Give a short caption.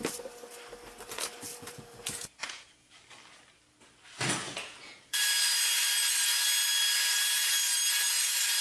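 Clicks of a bar clamp being ratcheted tight on a glued board.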